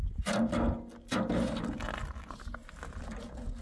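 Metal wheelbarrow knocking and scraping on rock as it is tipped over: three sharp clanks in the first second and a half, then a rough scraping rattle that fades.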